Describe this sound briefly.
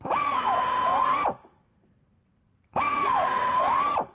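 Low-speed air buffer (2,500 rpm) spinning a carbide cutter to ream out a nail hole in a tire from the inside. It runs in four short bursts with pauses between, three longer and one brief, and its pitch dips briefly several times as the cutter bites into the rubber.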